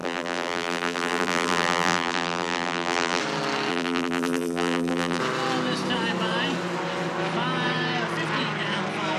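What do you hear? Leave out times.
Several stock race cars running laps on a paved short oval, their engines revving up and down as they pass through the turns and along the straight, with the sound of one car swelling and fading under the others.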